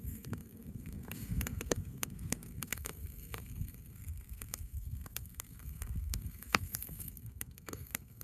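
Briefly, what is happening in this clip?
Wood campfire crackling, with frequent sharp pops and snaps from the burning logs over a low rumble.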